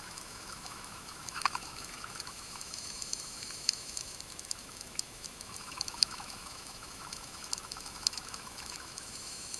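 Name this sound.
scuba bubbles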